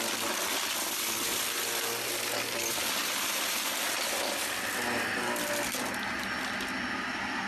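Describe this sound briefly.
Shark upright vacuum running and sucking up small hard debris such as bottle caps and beads off cardboard, the pieces rattling and clattering up the nozzle over the steady motor hum.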